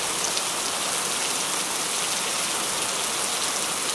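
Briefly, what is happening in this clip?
Heavy rain falling as a steady, even hiss.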